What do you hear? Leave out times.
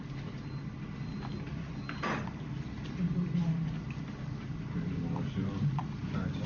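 Indistinct murmur of other people talking in a dining room over steady room noise.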